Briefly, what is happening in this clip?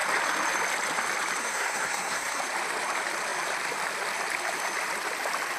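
Waterfall pouring down a rock face and splashing into its pool.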